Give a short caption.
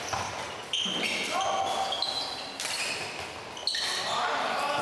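Sounds of an indoor floorball game in a large, echoing sports hall: players' shoes squeaking in short high chirps on the hall floor, with players calling out.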